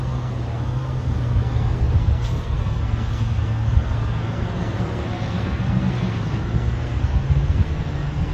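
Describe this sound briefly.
Two jet skis running at high speed, a steady engine drone whose pitch rises and dips a few times as the riders work the throttle, over a wash of background noise.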